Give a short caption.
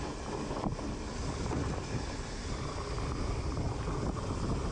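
Wind rushing over the microphone with the rumble of a Trek Farley 9.8 fat bike's tyres over a dirt trail, continuous and loud, with scattered short knocks and rattles from the bike over bumps.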